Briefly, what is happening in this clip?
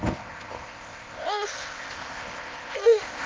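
Steady rushing wash of sea surf.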